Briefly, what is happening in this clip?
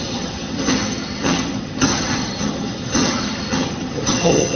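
A series of heavy, echoing thuds from a film trailer's soundtrack, about six of them, unevenly spaced.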